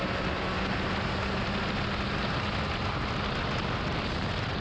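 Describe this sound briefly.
Can-Am Maverick X3's turbocharged three-cylinder engine launching at full throttle through an Evolution Powersports full exhaust.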